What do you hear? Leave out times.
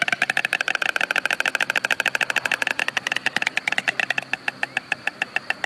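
White stork bill-clattering at the nest: a few scattered wooden clacks.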